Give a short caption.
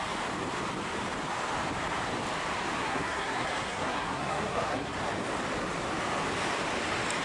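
Steady rushing roar of an Airbus A340-600 airliner moving on the ground behind its tow tractor, mixed with wind on the microphone.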